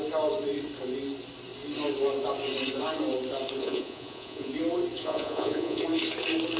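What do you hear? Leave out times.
A person talking away from the microphone in a large echoing room, words indistinct.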